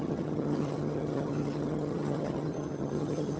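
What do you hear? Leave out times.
Cabin sound of a KiHa 40 diesel railcar slowing to a stop.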